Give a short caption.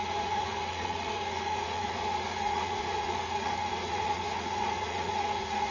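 Stand mixer's electric motor running steadily with a dough hook working flour and water into pizza dough.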